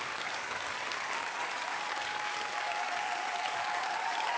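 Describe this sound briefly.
Theatre audience applauding steadily, with scattered whoops and cheers rising over the clapping.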